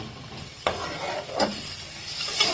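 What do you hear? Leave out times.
Spiced sauce of oil and water sizzling and simmering in a pan, stirred with a metal ladle that knocks against the pan a few times.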